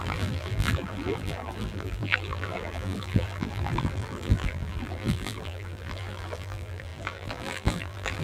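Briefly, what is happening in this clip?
Kayak paddling on calm water: the paddle blades dip and splash, with irregular drips and small knocks.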